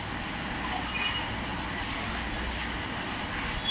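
Steady background noise, an even hiss with a low rumble underneath, unchanging throughout, with no speech.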